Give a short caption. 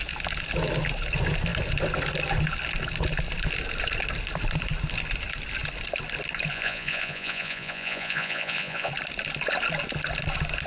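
Underwater ambience picked up through a submerged camera's housing: a steady low rumble of moving water with scattered clicks and crackles.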